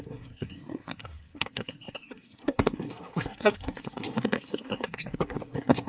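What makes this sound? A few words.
workshop handling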